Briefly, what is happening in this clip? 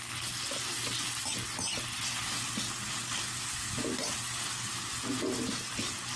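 Chopped meat sizzling as it fries in a metal wok over onion, garlic and chili, with the clicks and scrapes of a spatula stirring against the pan.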